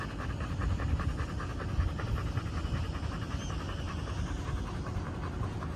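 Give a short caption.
A dog panting steadily close by, in quick rhythmic breaths.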